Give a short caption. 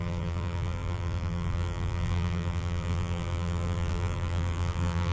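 Diesel tractor engine running steadily under load while puddling a flooded paddy field on iron cage wheels.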